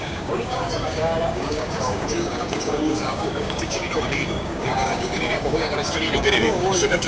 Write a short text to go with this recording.
walking along, recorded with a zoom h2